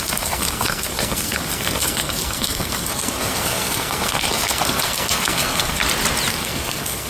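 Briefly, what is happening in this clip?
Water poured from a plastic bottle onto hot campfire embers and ash, hissing and crackling with many small pops as the fire is put out.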